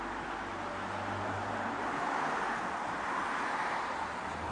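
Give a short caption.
DB Class 426 electric multiple unit moving slowly on the station tracks.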